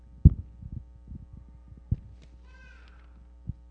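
Steady electrical mains hum from a microphone and PA system, broken by several dull thumps, the loudest about half a second in, others around one and two seconds and one near the end: handling noise on a handheld microphone as the hands move over papers on the pulpit.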